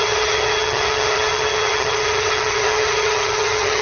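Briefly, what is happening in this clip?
Electric drill running at full speed with a steady, even hum, spinning a nichrome core wire while a fine 36-gauge wire wraps around it to form a clapton coil.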